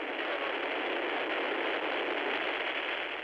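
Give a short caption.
Engines of a Soyuz launch vehicle during lift-off and climb.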